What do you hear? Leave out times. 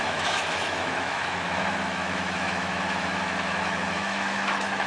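Heavy truck engine running steadily.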